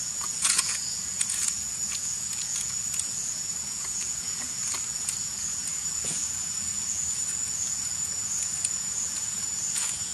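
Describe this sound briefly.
Steady high-pitched insect drone.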